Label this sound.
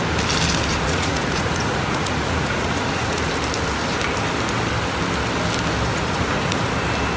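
frying pan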